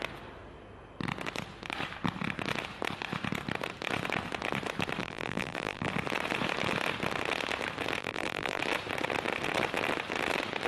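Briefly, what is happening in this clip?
Brothers Pyrotechnics 'Sassy' 600-shot 500 g fireworks cake firing: a couple of single shots.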